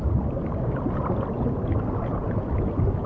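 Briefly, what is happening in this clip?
Underwater ambience on a shallow coral reef.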